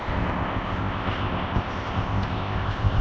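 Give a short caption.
Wind blowing across the microphone.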